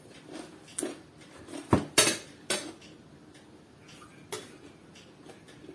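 A metal fork clinking against glass serving bowls in a few separate sharp clicks. The loudest two come close together about one and a half seconds in.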